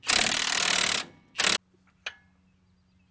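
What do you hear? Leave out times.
Impact wrench running in short bursts on the ball joint nuts of a Ford F250's front steering knuckle, loosening them: a few brief blips.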